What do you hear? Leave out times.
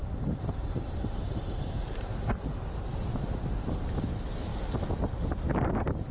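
Wind buffeting an action camera's microphone on a road bike descending at speed: a steady low rumble, with a few short clicks.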